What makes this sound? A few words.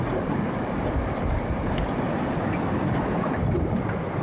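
fish handling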